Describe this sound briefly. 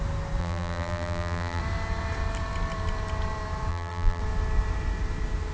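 Steady whine of an electric radio-controlled airplane's motor and propeller.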